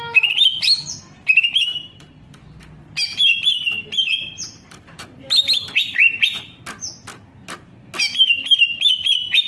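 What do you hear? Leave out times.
Greater green leafbird singing.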